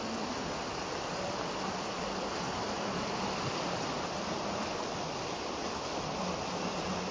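Whitewater rapids of a canoe slalom course rushing steadily.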